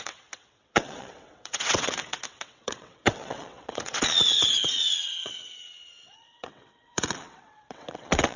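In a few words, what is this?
firework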